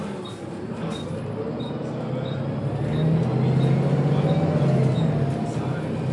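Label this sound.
bus engine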